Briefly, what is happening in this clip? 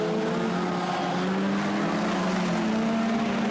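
Several BriSCA Formula 2 stock car engines running hard around the oval, their overlapping engine notes drifting slowly up and down as the cars lap.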